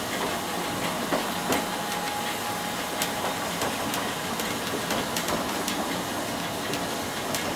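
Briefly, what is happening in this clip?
Narrow-gauge steam train rolling slowly, with a steady hiss of steam from the locomotive and scattered clicks and knocks from the wheels over the rail joints.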